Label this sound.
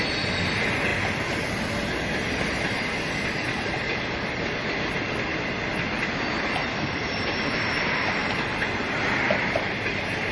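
passenger train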